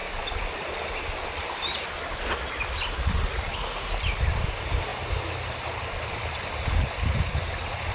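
Small creek running steadily over its bed, an even rush of water, with a few faint high chirps and occasional low rumbles over it.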